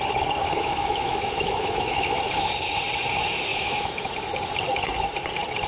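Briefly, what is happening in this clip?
Underwater sound of a scuba diver breathing through a regulator.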